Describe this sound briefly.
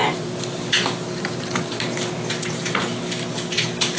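Kittens playing: scattered light taps and scratches of small paws and claws on cardboard, floor and a fabric play tunnel.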